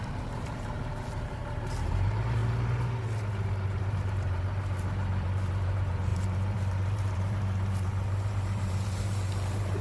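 Heavy diesel engine running steadily. About two and a half seconds in, its note rises and grows louder, then holds.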